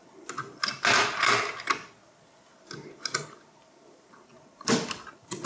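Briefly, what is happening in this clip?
LGA1150 CPU socket's metal load plate and retention lever being closed down over the Intel Core i5-4570.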